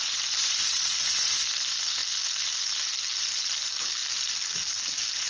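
Ribeye steak sizzling steadily in a cast-iron pan as a knob of butter melts and foams around it, an even hiss with no breaks.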